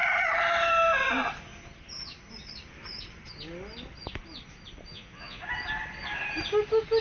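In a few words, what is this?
rooster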